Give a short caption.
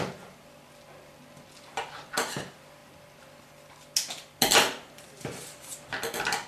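Double-sided tape being pulled from its roll and stuck onto a small piece of card, heard as scattered short rasps and clicks with quiet between.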